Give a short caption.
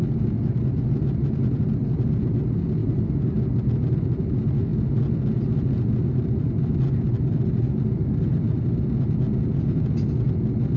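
Cabin noise inside an Airbus A330-300 in flight: a steady, deep rumble that stays even throughout.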